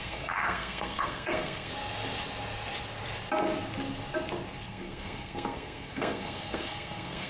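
Paneer cubes frying in a little oil in an Amway Queen stainless steel sauté pan with a faint, steady sizzle, while a wooden spatula stirs them and knocks and scrapes against the pan several times, the loudest knocks about half a second and three and a half seconds in.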